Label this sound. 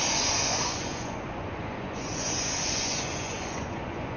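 human voice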